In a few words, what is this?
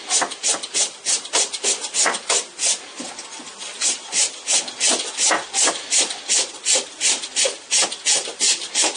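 hand rubbing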